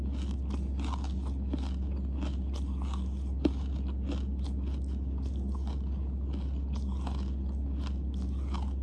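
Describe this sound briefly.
Close-miked chewing of charcoal.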